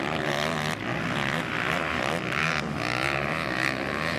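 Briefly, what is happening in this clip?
Several racing ATV (quad) engines revving hard and easing off as they race, the pitch rising and falling over and over, with more than one engine heard at once.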